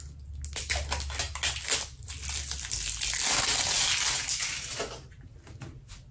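Plastic wrapping crinkling and tearing as it is peeled off a small hand sanitizer bottle. Dense crackles start about half a second in, are loudest around the middle, and die away near the end.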